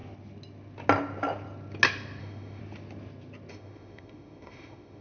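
Kitchenware clinking and knocking as it is handled: a sharp knock about a second in, a lighter one just after, and a bright clink at about two seconds, each with a brief ring.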